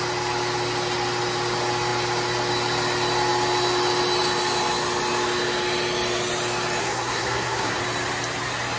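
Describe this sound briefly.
Cylinder hone running, its honing head turning inside a hydraulic cylinder barrel to cut the crosshatch into the bore. It makes a steady machine hum with several constant tones.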